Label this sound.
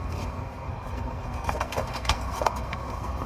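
plastic lid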